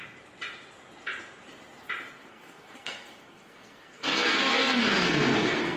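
A steel spoon scraping through set kesari onto a steel plate in about five short strokes. About four seconds in, an electric mixer grinder starts suddenly and runs loudly, its pitch sinking as it grinds batter.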